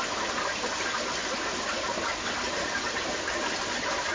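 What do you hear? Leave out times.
Aquarium filter running with air bubbling through the water: a steady, even bubbling and rushing noise.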